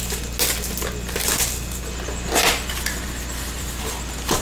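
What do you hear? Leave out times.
Cellophane shrink-wrap and cardboard of a sealed trading-card box being handled and opened.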